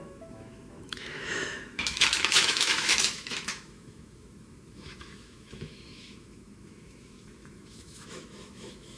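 A knife slicing sheets of fish cake on a wooden cutting board: a string of soft taps and scrapes as the blade meets the board, with a firmer knock near the end. It is preceded by a louder crinkling, rustling noise of handling, about 1 to 4 seconds in.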